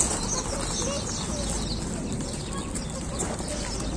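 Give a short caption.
Lakeshore ambience: a steady low rumble and hiss with faint, scattered bird calls.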